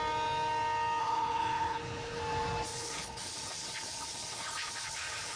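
CNC router spindle running with a steady high whine, several of its tones dropping out about two seconds in. About three seconds in, a compressed-air blow gun starts a loud, even hiss, blowing chips off the cut part, and cuts off suddenly near the end.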